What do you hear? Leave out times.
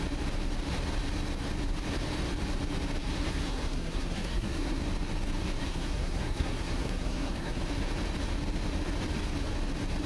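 Empty open-top ore cars of a long freight train rolling past: a steady, unbroken rumble of steel wheels on rail.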